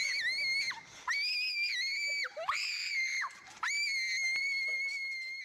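A young girl screaming: four long, high-pitched shrieks in a row, the last one held longest before it cuts off suddenly near the end.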